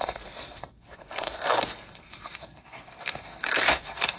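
Rustling and crinkling of a fabric adapter pouch and its plastic packaging being handled and opened, with two louder bursts, one about one and a half seconds in and one near the end.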